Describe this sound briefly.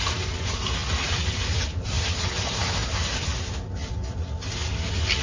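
Thin plastic bag rustling and crinkling as hands work a whole raw chicken inside it.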